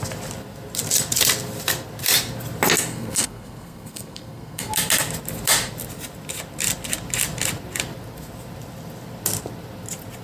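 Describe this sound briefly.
Black plastic insulating sheet being peeled off a laptop motherboard by hand: irregular crackles and sharp clicks as the film lifts and the board is handled, over a low steady hum.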